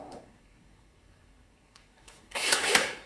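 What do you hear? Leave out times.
Parkside PBSA 20-Li A1 cordless drill-driver driving a screw.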